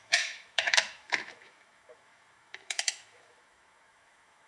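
Torque wrench with a 10 mm deep socket tightening serrated flange nuts on battery bus bars to 35 inch-pounds: sharp metallic ratchet clicks in a cluster over the first second and a half, then a quick run of clicks about three seconds in.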